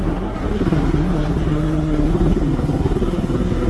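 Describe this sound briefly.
Sherpa mini loader's V-twin engine idling.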